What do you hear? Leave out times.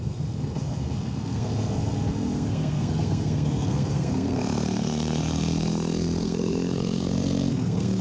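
A motor vehicle engine running nearby over steady outdoor noise.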